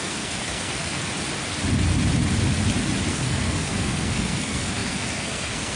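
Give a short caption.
Steady heavy rain falling, with two rolls of thunder.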